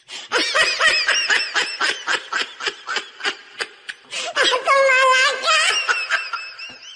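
High-pitched laughter in quick rhythmic bursts, about four or five a second, with a drawn-out wavering note about four and a half seconds in before it trails off.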